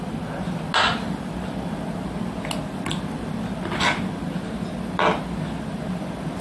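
Sharp clicks and taps of a knife, fingers and sausage slices on porcelain and glass as slices of sausage are cut on a plate and put into a glass of water. There is one loud click about half a second in, then a scattering of softer ones.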